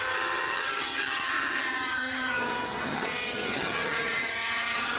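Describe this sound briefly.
Thunder Tiger Raptor 50 RC helicopter's nitro glow engine and rotors spooling up.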